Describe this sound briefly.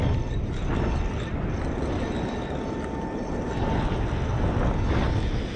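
Wind buffeting the microphone, a loud, uneven low rumble, with a faint thin high tone drifting in and out.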